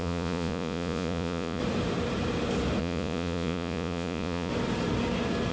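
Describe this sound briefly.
Steady running noise of a moving passenger train, heard from inside the coach: a constant rumble and hiss from the wheels on the track, with no clear change in pace.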